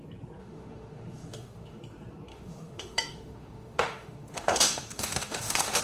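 Table knife scraping and clinking against a plastic plate while spreading peanut butter, faint at first. A sharp knock comes about four seconds in, followed by a louder stretch of scraping and clatter near the end.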